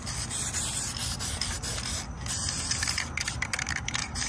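Aerosol spray can hissing as a coat is sprayed onto an engine gasket, with a short break a little past two seconds in.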